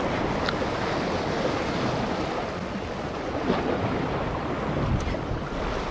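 Surf washing and breaking against the rocks of a jetty, a steady rushing wash with wind on the microphone, and a few faint clicks.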